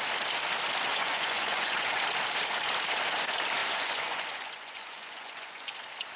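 Steady rain falling and dripping off a roof edge. It drops to a quieter level about four and a half seconds in.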